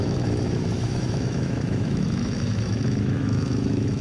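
Many motorcycle engines running as a steady stream of motorbikes rides past, their engine notes overlapping in a continuous mix, with a steady high-pitched tone over it.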